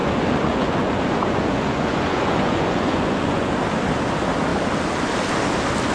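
Loud, steady rush of whitewater rapids churning around a canoe as it runs down through them.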